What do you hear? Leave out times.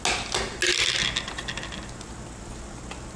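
Cordless drill-driver turning screws at the front fan mount of a PC case. It starts with many quick trigger pulses.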